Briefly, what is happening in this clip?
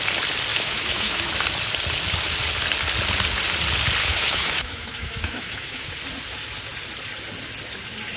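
Battered chicken thighs deep-frying in a wok of hot oil: a steady, hissing sizzle.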